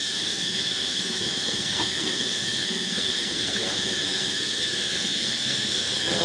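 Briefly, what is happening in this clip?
Steady, high-pitched insect chorus, an even drone that does not change.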